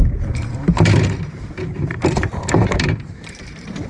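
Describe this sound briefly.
A drifting bass boat: irregular thumps and knocks from footsteps and gear on its deck, with water slapping the hull and a few sharp clicks.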